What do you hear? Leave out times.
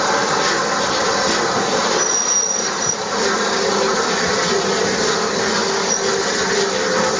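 Steam locomotive working a train, a low rumble with a few louder beats.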